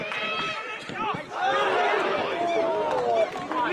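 Several voices calling and shouting over one another on a football pitch, with no clear words: players and spectators during open play.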